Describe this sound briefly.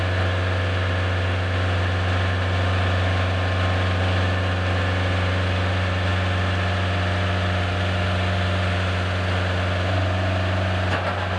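Diesel engine of a side-loader (swing-lift) truck running steadily, driving the hydraulics while the lift arms lower a 20 ft shipping container.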